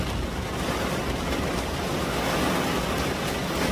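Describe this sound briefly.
Heavy rain and gusting wind heard from inside a car, rain streaming down the window glass.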